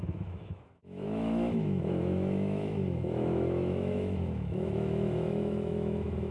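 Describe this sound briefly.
Suzuki Satria FU motorcycle's single-cylinder four-stroke engine running steadily.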